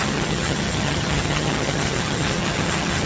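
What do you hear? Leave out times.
Viola adult diaper production machine running: a steady, dense mechanical whir and clatter from its rotating drums, rollers and web conveyors, with a low steady hum underneath.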